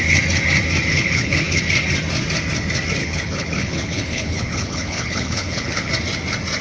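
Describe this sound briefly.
Passenger train coaches rolling steadily past along a station platform, the wheels clacking over the rail joints.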